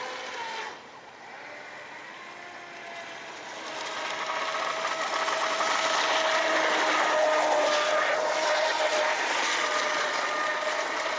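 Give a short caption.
Miss Geico radio-controlled speed boat running fast across the water: a high motor whine over the hiss of the hull and spray, its pitch sliding up and down with throttle and turns.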